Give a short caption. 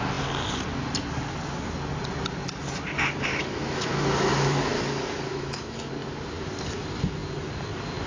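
Steady road-vehicle engine noise running through, with scattered sharp clicks of a metal spoon and fork against a bowl.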